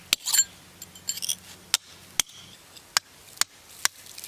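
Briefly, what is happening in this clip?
Steel chisel struck over and over with a hand hammer against a stone block.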